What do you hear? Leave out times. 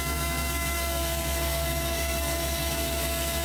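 Crawler drilling rig and portable air compressor running together.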